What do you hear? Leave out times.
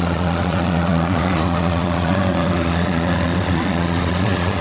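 Sonalika DI-50 RX tractor's diesel engine running steadily under load as it drives through a flooded, muddy paddy field.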